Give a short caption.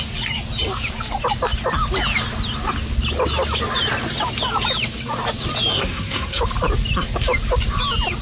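A flock of chickens clucking, with many short calls overlapping one another.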